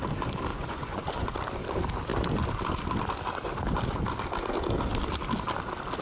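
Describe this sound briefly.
Mountain bike rolling over a rough, stony trail: a continuous rattle and clatter of tyres on loose rocks and the bike shaking over them, with wind rumbling on the microphone.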